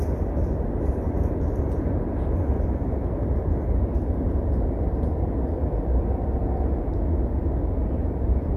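Steady low rumble and hiss of outdoor background noise, with a few faint ticks and no distinct event.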